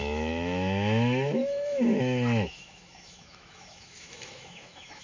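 A freshly calved cow mooing once: a long, low call of nearly three seconds that rises in pitch and falls away as it ends. It is a mother cow calling for her calf.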